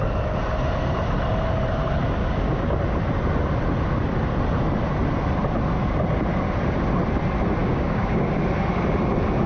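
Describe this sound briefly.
ÖBB 4024 Talent electric multiple unit accelerating away from a station. Several whining tones from the electric traction drive climb steadily in pitch as speed builds, over a growing rumble of wheels on rail.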